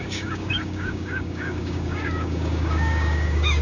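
Birds giving a quick run of short calls, about five a second, then a few scattered calls. Under them is a steady low drone that grows louder toward the end.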